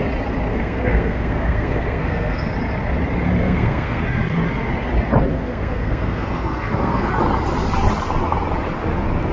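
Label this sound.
vehicle engine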